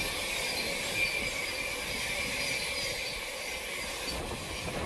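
Thameslink Class 700 electric multiple unit passing through the station: a steady rush of wheels on rail with a high whine running through it.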